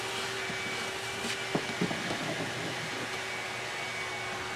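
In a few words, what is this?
vacuum cleaner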